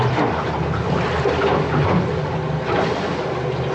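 Small boat idling along at slow speed: a steady low outboard motor hum under water sloshing against the hull and wind buffeting the microphone.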